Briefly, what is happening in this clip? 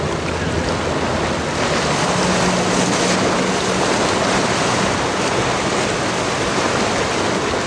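Surf and waves washing at an ocean inlet, with wind on the microphone.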